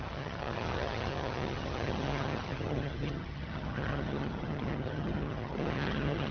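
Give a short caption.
Ocean waves breaking and washing against a rock shelf, with strong wind buffeting the microphone.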